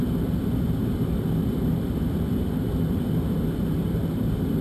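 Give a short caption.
Airliner cabin noise during the approach: a steady rumble of engines and rushing air.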